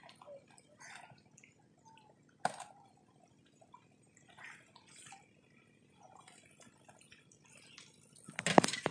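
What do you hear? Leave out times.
Water dripping and splashing lightly as a bamboo fish trap and a plastic bowl are worked in shallow water, with scattered small clicks.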